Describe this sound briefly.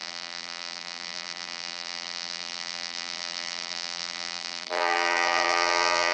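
Diesel freight locomotive's air horn sounding two blasts as the train approaches the grade crossing.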